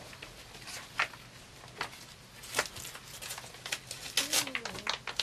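Bedding rustling and brushing as a blanket is smoothed flat and a bedspread is pulled over and tucked in, with faint scattered ticks and swishes of fabric.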